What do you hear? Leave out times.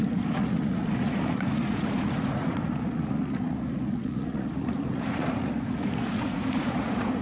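Engine hum of a 16 m high-speed passenger boat under way, steady and fairly low-pitched.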